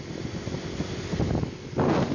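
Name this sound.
wind noise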